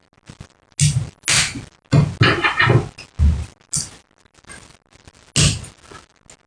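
Plastic K'nex rods and connectors clicking and snapping together as they are handled and fitted, a scatter of short clicks with the sharpest snaps about one and a half seconds in and again near the end.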